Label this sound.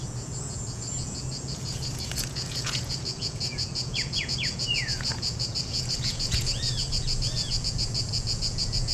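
insects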